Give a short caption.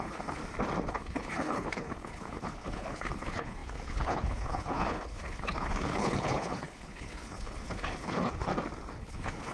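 Electric mountain bike descending a rough forest trail at speed: a continuous rumble of wind on the microphone, mixed with the tyres crunching over dirt and stones and many small knocks and rattles from the bike over bumps.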